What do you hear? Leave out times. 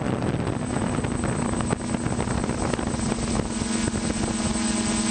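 Multirotor drone's motors and propellers humming steadily as heard from its own on-board camera, with a rushing noise of air over the microphone.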